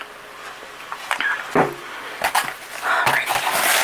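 A few light knocks and taps, then hands rummaging through shredded paper crinkle filler in a cardboard box, a rustling that builds over the last second or so.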